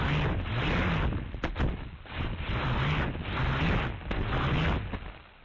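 Small quadcopter stunt drone's motors and propellers running loud and close to a mini camera mounted underneath, the buzz surging up and down with the throttle. A few sharp knocks come about one and a half seconds in, and the motors cut out about five and a half seconds in.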